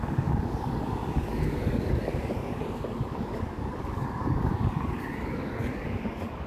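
Wind buffeting the microphone over the steady noise of road traffic, with a car passing on the road.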